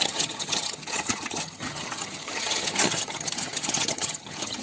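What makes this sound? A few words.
plastic packaging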